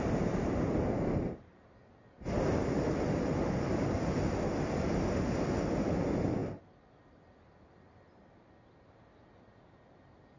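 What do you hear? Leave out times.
Hot-air balloon's propane burner firing in two blasts.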